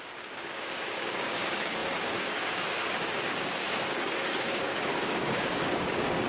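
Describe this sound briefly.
Steady rush of open-sea water and wind, with wind buffeting the microphone.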